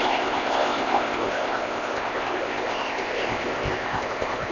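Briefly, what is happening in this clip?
Steady rushing of the Orne river running high in flood, its water about a metre above the usual level after a week of heavy rain.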